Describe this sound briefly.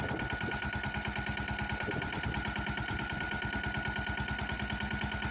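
Engine of a Jyoti three-wheeled sanedo tractor running steadily with a rapid, even putter.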